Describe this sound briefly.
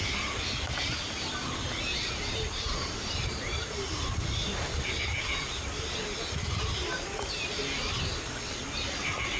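Outdoor bird chorus.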